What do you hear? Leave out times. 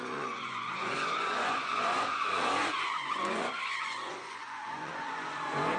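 A car spinning donuts.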